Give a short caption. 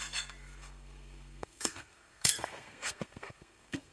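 Metal tools and steel fork parts clinking and knocking together as they are handled.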